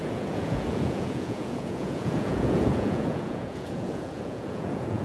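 Ocean surf washing in, with wind: a steady noisy rush that swells to a peak about halfway through and then eases.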